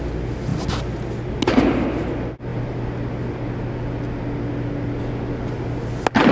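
Two sharp pops of a pitched baseball smacking into a catcher's leather mitt, about four and a half seconds apart, each ringing briefly around a large indoor hall, over a steady low hum.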